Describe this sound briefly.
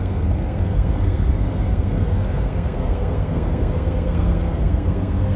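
Steady road and tyre rumble of a car driving at highway speed, heard from inside the cabin.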